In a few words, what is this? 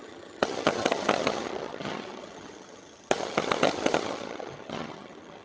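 fireworks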